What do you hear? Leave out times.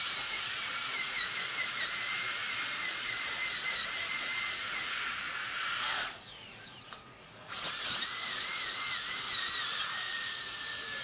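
A dental drill whines steadily while grinding down a high spot on the bridge marked by blue articulating paper, to even out the bite. Its pitch wavers as it bears on the tooth.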